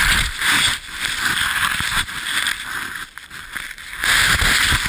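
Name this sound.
snow spray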